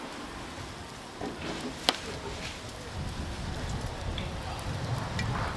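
Hotteok frying in oil on a griddle, a continuous sizzle, with one sharp click about one and a half seconds in.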